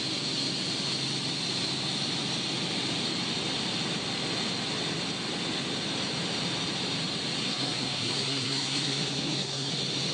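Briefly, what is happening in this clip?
Helicopter cabin noise heard from inside the cabin in steady cruise flight: a constant loud drone of rotor and turbine with a low hum and a high whine, holding steady throughout.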